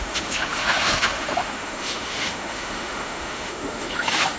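Water splashing and sloshing in shallow river water in several short bursts, over the steady rush of the river. A thin, steady high insect note comes in near the end.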